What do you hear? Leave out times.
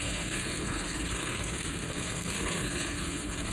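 Chicken liver stew simmering and sizzling in a nonstick wok, a steady bubbling hiss with a few light ticks as a plastic spatula stirs it.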